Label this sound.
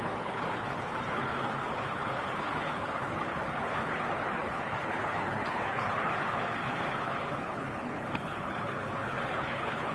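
vehicle engine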